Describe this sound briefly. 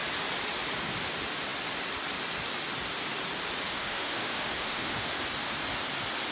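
Waterfall: a steady, unbroken rush of falling water, mostly hiss with little low rumble.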